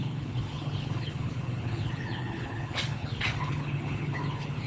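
Yard ambience: a steady low hum, small birds chirping in short falling notes, and two sharp knocks about half a second apart, some three seconds in.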